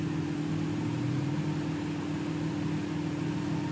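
An engine idling with a steady, even hum.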